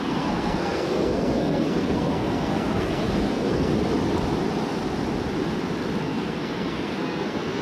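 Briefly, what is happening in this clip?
Ocean surf breaking and washing up the beach, mixed with wind buffeting the microphone.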